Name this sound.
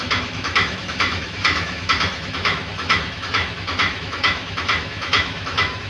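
ticking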